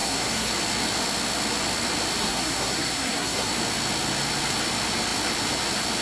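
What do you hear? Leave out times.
A steady mechanical hum with a constant high whine over it, unchanging in level.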